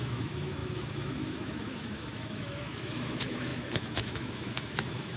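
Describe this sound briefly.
A low steady motor hum, like a vehicle engine running nearby, with a few short sharp clicks.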